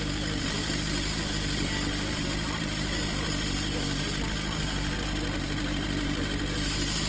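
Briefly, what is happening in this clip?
Small outboard motor running steadily at low trolling speed behind the boat, a constant low hum with a wash of water and wind noise.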